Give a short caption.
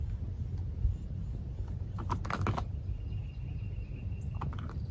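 Puck-style push light on a car headliner being pressed.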